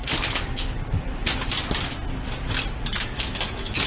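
A handful of light, irregularly spaced clicks and scrapes of a metal spoon working a herb puree, with aluminium foil crinkling under the hands.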